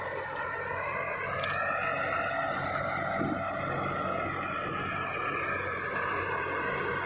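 Self-propelled combine harvester running while it cuts wheat: a steady machinery hum with a whine over it. The whine's pitch rises slightly about one and a half seconds in and then eases.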